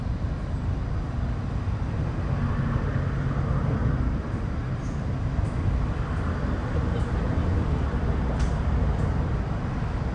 Portage Park, Chicago, IL, USA - Summer evening soundscape in Jefferson Park, Chicago
Cicadas, traffic, planes and kids are audible in this summer evening soundscape from the Jefferson Park neighborhood, Chicago, Illinois, USA.
2 x Audio Technica AT3031, Sound Devices 302, Tascam DR-40.
22 July 2012, ~21:00